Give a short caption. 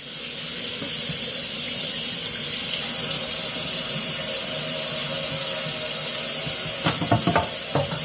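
Kitchen tap running steadily into a sink, with scattered clunks and knocks of things being handled.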